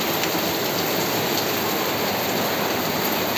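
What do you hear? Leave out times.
Steady rain falling, an even hiss throughout.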